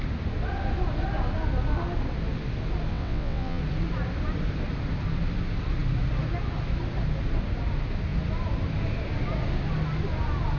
Mingde Station, Beitou District - Rainy Day
Station hall entrances, Traffic Noise, Sony PCM D50 + Soundman OKM II